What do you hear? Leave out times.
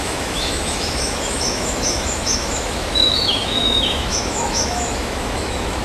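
Woodland birdsong.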